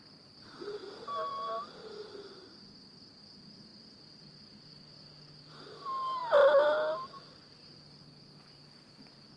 walk through high grass, far away train, birds, winds ...
Maribor, Slovenia, 23 May 2014